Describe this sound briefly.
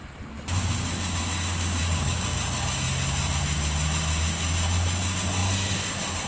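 A small electric motor driving the model boat's winch gear train of red plastic spur gears and a worm gear.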